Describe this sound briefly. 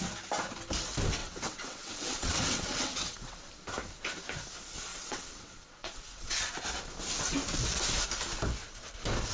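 Unpacking noises: a cardboard shipping box and styrofoam packing being handled and pulled off a boxed metal tool cart. It is a mix of scraping, rustling and scattered knocks.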